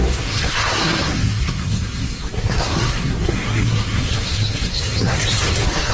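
Plastic boat hull being hauled through dense marsh grass and water hyacinth, swishing and scraping through the plants in surges every two to three seconds, with wind rumbling on the microphone.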